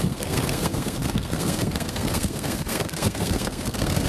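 Wind buffeting the camera microphone: an uneven, gusty low rumble.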